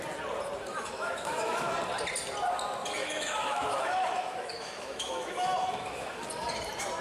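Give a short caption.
Futsal ball being kicked and bouncing on the court, with players calling out and crowd chatter, all reverberating in a large indoor sports hall.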